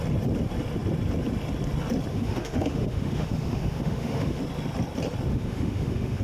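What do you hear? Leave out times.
Motorcycle riding along a road, its engine running steadily under wind buffeting the microphone.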